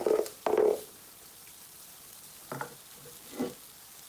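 Waffle batter ladled onto the hot plate of an electric heart-shaped waffle iron: two short bursts of sizzling and ladle scraping in the first second, then two fainter scrapes later on as the batter is spread.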